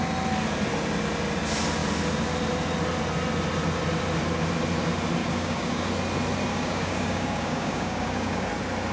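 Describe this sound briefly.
Diesel engines of a tracked excavator and other earthmoving plant running steadily under load.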